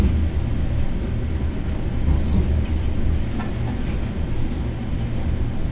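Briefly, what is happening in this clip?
Electric freight locomotive running, heard from inside its driver's cab: a steady low rumble of the running gear on the rails.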